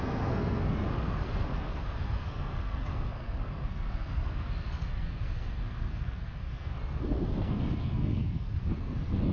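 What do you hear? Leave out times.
Wind buffeting the camera microphone.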